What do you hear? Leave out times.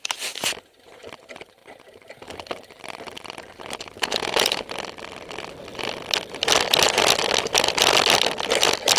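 Mountain bike rattling and clattering down a rough dirt trail: quick irregular knocks from the chain, frame and suspension over tyre noise.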